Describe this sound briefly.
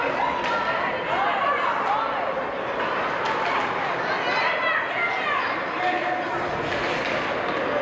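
Ice rink ambience during a youth hockey game: many overlapping spectator voices and shouts in a large echoing hall, with scattered sharp knocks of sticks and puck on the ice and boards.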